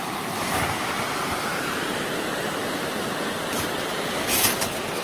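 Steady rushing of a fast-flowing mountain creek, running open and unfrozen between snowy banks. A short, soft crunch of snow comes near the end.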